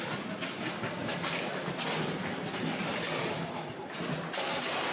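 Foosball table in play: the ball is struck and knocked about by the rod-mounted players, giving a few sharp knocks, the loudest two close together near the end, over a low hall murmur.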